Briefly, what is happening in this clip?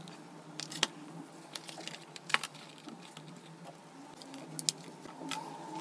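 Light, irregular clicks and taps of wooden popsicle sticks and a hot glue gun being handled and pressed together, over a faint low steady hum.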